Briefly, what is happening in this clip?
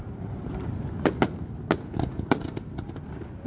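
Aerial firework shells bursting in a dozen or so sharp bangs at irregular intervals.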